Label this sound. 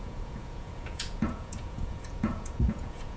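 FEP film frame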